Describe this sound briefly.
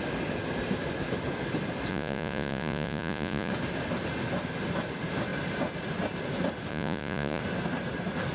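Long freight train of hopper cars, tank cars and open gondolas rolling past. The wagons make a steady rumble, with wheels clicking over rail joints and a steady high ring above it.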